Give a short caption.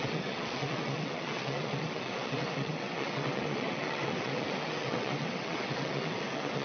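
JR Freight EF210 electric locomotive and its long train of container wagons passing close by, the wheels on the rails making a steady loud rumble and clatter.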